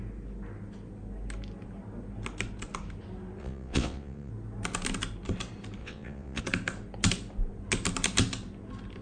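Typing on a computer keyboard: scattered key clicks at first, then quicker runs of keystrokes with short pauses between them in the second half.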